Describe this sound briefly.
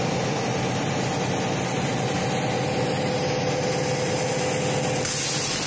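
CNC plasma cutter's arc hissing steadily as it cuts metal plate.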